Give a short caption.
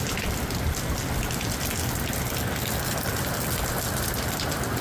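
Moderate rain falling steadily, with many close drops tapping and a few sharper drips.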